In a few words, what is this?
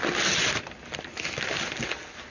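plastic bag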